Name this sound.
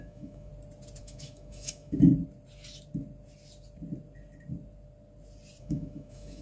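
knife cutting potato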